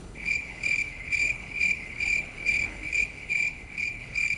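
A single cricket chirping at a steady pace, about two chirps a second. It is the stock 'crickets' sound of a dead silence, standing for time frozen.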